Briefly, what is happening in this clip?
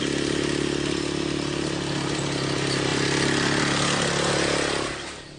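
Small ATV quad bike engine running as it is ridden along a dirt trail, its pitch rising and falling with the throttle.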